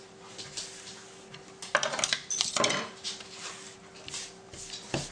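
A hand brushing treat crumbs across a wooden tabletop, with rubbing swipes and the clatter of metal kitchen scissors being moved on the table, busiest about two seconds in. Two sharp knocks near the end.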